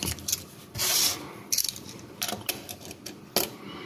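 Small Czechoslovak Mikov slip-joint pocket knife with a stamped sheet-metal handle being opened and laid down: a series of small metal clicks, a short scraping rub about a second in, and a sharper click near the end.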